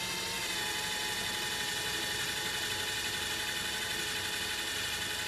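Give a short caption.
Power drill boring slowly into an aluminum Chrysler TorqueFlite 727/904 transmission valve body through a guide plate, the motor running at a steady pitch, for a shift-kit modification.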